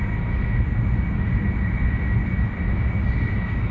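Steady low outdoor rumble with a faint, thin high whine held over it, unchanging throughout.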